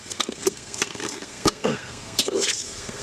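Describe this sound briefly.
A metal spoon clinking and scraping irregularly against a metal pot as a thick tapioca mixture is stirred, over a steady sizzle from the pot.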